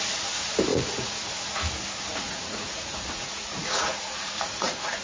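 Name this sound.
wok sizzling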